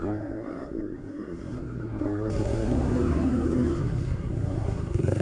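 Small dirt bike engine heard from on the bike, revving with its pitch rising and falling as the throttle is opened and eased, getting louder about halfway through.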